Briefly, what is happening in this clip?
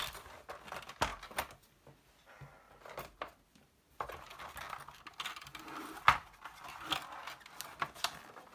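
Irregular clicks, clatters and small metallic clinks from the plastic case of a TRS-80 Model 1 being handled and worked apart by hand.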